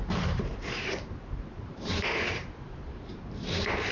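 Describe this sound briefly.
Small kitchen knife slicing fresh strawberries on a wooden cutting board: five short, separate cuts, each blade stroke going through the fruit and meeting the board.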